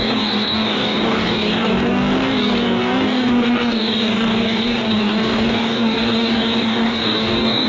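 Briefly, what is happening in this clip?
MJX B6 Bugs 6 micro racing quadcopter's motors and propellers buzzing steadily, picked up by its own onboard camera, the pitch wavering slightly up and down as the throttle changes in flight.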